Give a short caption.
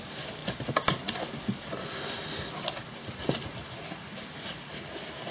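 A cloth being rubbed and pushed around inside the open aluminium crankcase of a 2 hp Briggs & Stratton engine, rustling and scraping, with a few light clicks and knocks against the metal.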